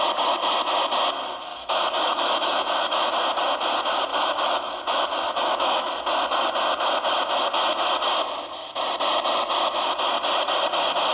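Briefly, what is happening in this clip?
Home-built ghost-hunting spirit box putting out a steady hiss of radio static.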